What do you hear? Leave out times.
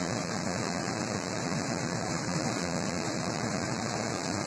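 Steady rushing of a fast-flowing river current, an even noise with no breaks.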